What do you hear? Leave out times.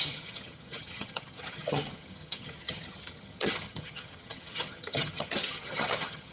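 Scattered short knocks and thuds at irregular intervals.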